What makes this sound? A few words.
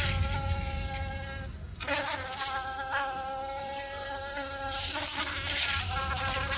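insect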